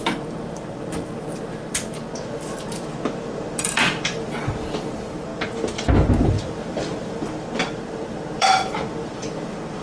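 Kitchen knocks and clinks as a chef's knife and utensils are set down and handled on a wooden cutting board: about five sharp knocks spread out, one dull heavy thump about five and a half seconds in, and a clink with a brief ring about eight and a half seconds in.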